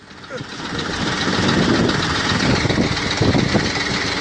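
Heavy diesel engine of a mobile crane running steadily under load while lifting, the sound fading in over the first second.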